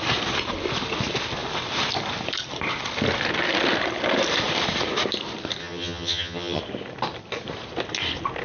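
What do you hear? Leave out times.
Close-miked eating: crisp bites and crunching of McDonald's apple slices being chewed, with many small sharp mouth clicks.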